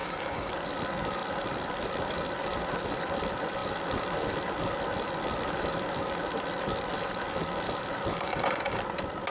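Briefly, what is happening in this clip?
Steady hum and road noise picked up by a camera mounted on a road bike climbing a hill, holding the same few pitches throughout.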